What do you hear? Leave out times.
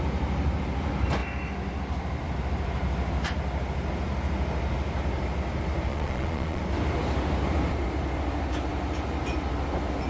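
Steady low rumble inside a vehicle's cabin, with a few faint clicks and knocks at intervals.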